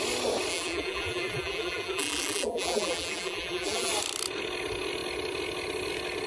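Huina 1550 RC excavator's electric motors and gearing whirring as the boom and bucket move, a steady whine whose pitch rises and falls. Two short, loud rasping bursts come about two and four seconds in.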